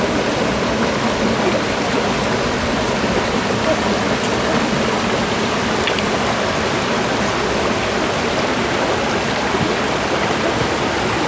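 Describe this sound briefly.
Water of a rocky stream spilling over a small waterfall into a pool: a steady rushing.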